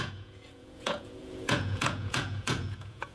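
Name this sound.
hammer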